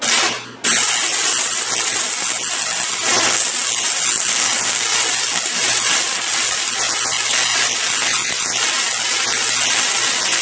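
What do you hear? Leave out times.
MIG welder arc crackling.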